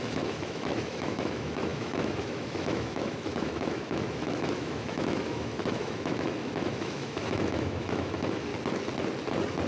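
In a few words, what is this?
fireworks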